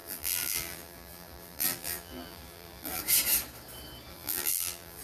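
Metal spatula scraping and clicking on a steel Weber flat-top griddle as toasted hot dog buns are slid up and lifted off: a handful of short scrapes with a sharp click near 2 seconds, the loudest scrape near the end.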